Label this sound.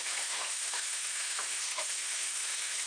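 running water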